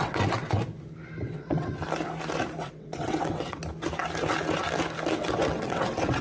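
Spoon scraping and knocking rapidly against the bottom and sides of a metal saucepan, stirring powdered Cremogema and a little water into a thick paste, with two short pauses.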